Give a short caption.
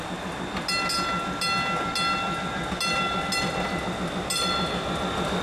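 Pullman-Standard "Wartime" PCC trolley pulling out and passing close by.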